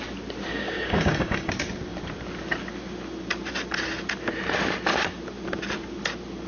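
Scattered clicks, knocks and rustling from the camera being handled. A low thud comes about a second in, and the loudest thing is a sharp click about five seconds in. Under it all runs a steady low hum.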